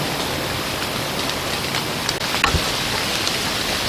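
A bow being shot: a single sharp, loud snap about two and a half seconds in, with a faint click just before it, over a steady background hiss.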